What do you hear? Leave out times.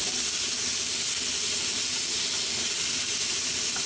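Fresh squid rings sizzling steadily in hot oil with sliced shallots and garlic in a nonstick wok, stirred now and then with a spatula.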